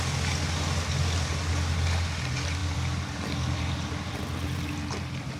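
A stick stirring slaked lime and copper sulphate (blue vitriol) into water in a plastic bucket, the liquid sloshing. Under it runs a steady low motor-like hum.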